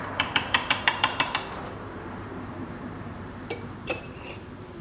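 A quick run of about eight sharp metallic clinks over about a second: the powder funnel knocking against brass cartridge cases while a powder charge is poured in. Near four seconds, two more clinks as the metal powder pan is set back onto an RCBS ChargeMaster 1500 scale.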